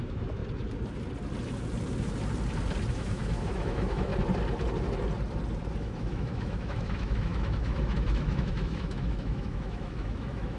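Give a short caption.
Automatic tunnel car wash heard from inside the car's cabin: water spray and the wash brushes and cloth strips working over the body and windshield, a steady muffled rumble.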